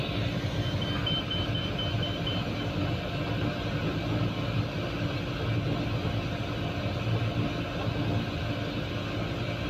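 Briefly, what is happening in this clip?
Loud, steady running noise of a diesel locomotive under way, heard from its front end: a constant engine drone and hum with the rumble of the train rolling on the rails.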